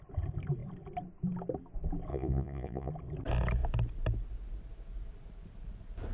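Muffled underwater sound of lake water sloshing and knocking as a hand releases a smallmouth bass, with a low steady hum beneath. About three and a half seconds in there is a sharper, louder burst of clicks and splashing.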